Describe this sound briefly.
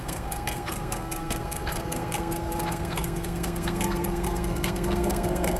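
Clock ticking, with sustained droning tones building underneath and growing steadily louder.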